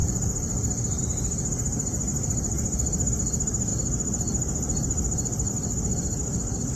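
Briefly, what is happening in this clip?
Steady, high-pitched chorus of insects that never lets up, over a low, even rumble.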